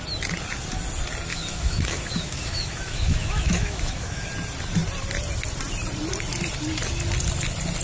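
Rural outdoor ambience beside rice paddies: a steady high-pitched drone, scattered short chirps and clicks, and a low rumble under it.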